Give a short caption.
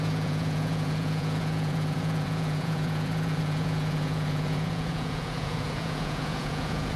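Straight-piped Cummins 855 small-cam inline-six diesel of a 1965 White Freightliner truck pulling on the road, heard from inside the cab.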